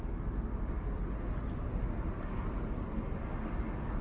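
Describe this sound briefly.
Passenger ferry's engines running steadily under way, a constant low drone.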